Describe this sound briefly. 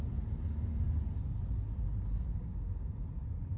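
A car being driven: a steady low rumble of engine and road noise.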